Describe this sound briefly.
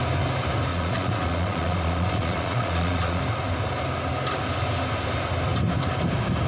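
New Holland combine harvester running while harvesting rice: steady diesel engine and threshing machinery noise.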